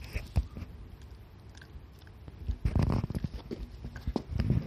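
Shiba Inu biting and crunching a hard dried chew stick, in two bursts of quick crackly bites, the first about 3 seconds in and the second near the end, after a few single clicks at the start.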